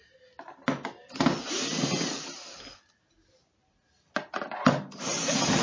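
Cordless drill-driver with a long screwdriver bit running twice, each time for about a second and a half, backing out a long screw from the vacuum cleaner's plastic housing. A few sharp clicks come just before each run.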